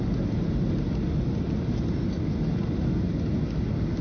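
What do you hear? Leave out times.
Steady low rumble of a Boeing 737's engines and airflow heard from inside the passenger cabin on final approach.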